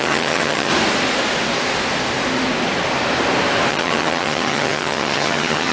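Steady, loud rushing noise with no distinct events or changes.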